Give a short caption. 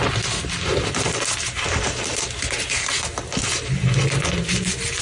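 Friction Labs gym chalk, loose powder and small chunks, being squeezed and crumbled between bare hands: soft, irregular crunching and crackling with many small clicks.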